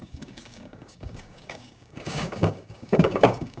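Large cardboard shipping carton being handled and moved aside: cardboard rustling and scraping, growing louder about two seconds in, with knocks near the end.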